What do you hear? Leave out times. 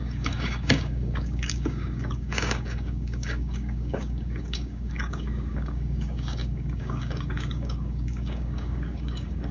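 Close-up chewing and biting of pizza, with irregular soft crunches and clicks over a faint steady hum.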